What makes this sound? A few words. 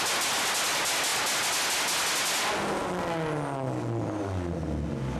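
car engine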